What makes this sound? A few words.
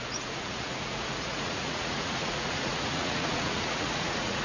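waterfall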